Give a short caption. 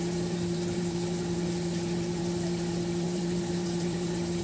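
Steady hum of the aquaponic system's water pump, with water trickling into the bell siphon of a flood-and-drain grow tray that is nearly full; the siphon has not yet started.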